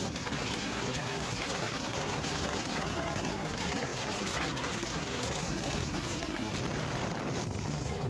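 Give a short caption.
Steady rush of wind across the microphone of a camera on a moving motorcycle, with the motorcycle's engine and road noise underneath.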